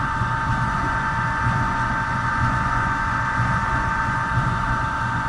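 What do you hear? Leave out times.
Kondia B-1050 vertical machining center running with a steady electric whine.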